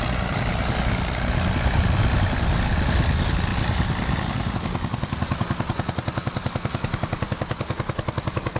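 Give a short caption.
Vintage tractor engine running steadily.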